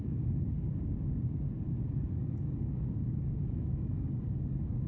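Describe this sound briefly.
Steady low drone of an airliner's jet engines and rushing airflow, heard from inside the passenger cabin in flight.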